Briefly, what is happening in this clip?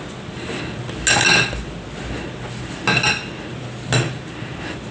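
Glass mixing bowl knocked and clinking as cookie dough is kneaded by hand in it: about seven separate knocks with a short glassy ring, irregularly spaced.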